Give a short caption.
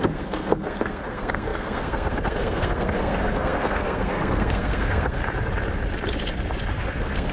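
Mountain bike on the move: wind rushing over the camera's microphone and tyres rolling over a rough trail, with scattered clicks and knocks from the bike.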